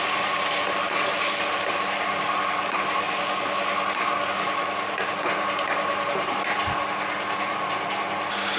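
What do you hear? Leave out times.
Chopped onions and tomatoes sizzling in hot oil in a wok.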